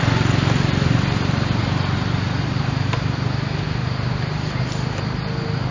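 Low, steady engine hum over an even outdoor hiss, slowly fading.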